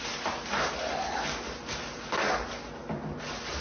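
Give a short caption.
Plastic poly mailer bag being handled and pulled open by hand: a few short, sharp rustles and rips.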